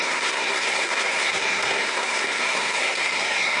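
Cuisinart 7-speed electric hand mixer running steadily, its beaters mixing oil and sugar in a glass bowl, with a steady high-pitched motor whine. It stops at the very end.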